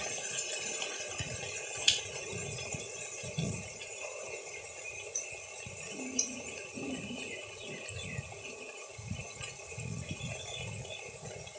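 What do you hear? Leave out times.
Onion fritters (pyaji) in gram-flour batter deep-frying in hot oil in a wok, a steady sizzle.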